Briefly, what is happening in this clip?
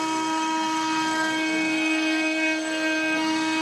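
Electric wood router running at full speed, a steady pitched motor tone with the hiss of the bit cutting a chamfer along the edge of a wooden disc.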